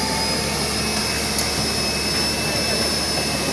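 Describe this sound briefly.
A fire engine's pump running while a hose jet sprays water onto a burning car, heard as a steady, even rushing noise.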